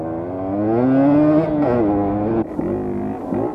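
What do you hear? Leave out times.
An off-road motorcycle engine running under way on a dirt track, pulling at a mostly steady pitch.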